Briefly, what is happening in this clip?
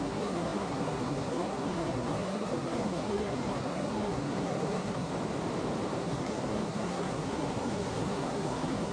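Steady, deep rushing of the Cribworks whitewater rapids on the West Branch Penobscot River running at high water, about 6,000 cfs.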